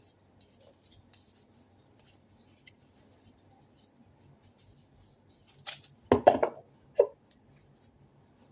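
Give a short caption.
Round tarot cards being handled: faint ticks and rustles as the cards slide and flick against each other while they are fanned through.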